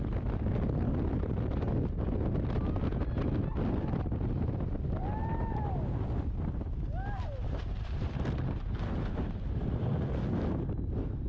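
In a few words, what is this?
wind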